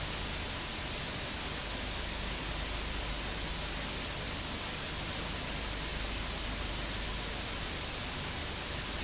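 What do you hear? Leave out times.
Steady static hiss from an unrecorded stretch of analog videotape, with a faint steady tone and a low hum beneath it.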